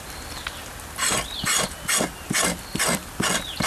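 Knife blade scraping the surface of a grilled cow skin in quick repeated strokes, about two or three a second, starting about a second in.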